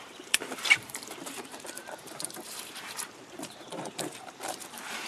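Pump-up hand sprayer spraying cleaner onto an ATV's plastic body panels: a soft hiss with fine liquid patter on the wet plastic, and a couple of sharp ticks in the first second.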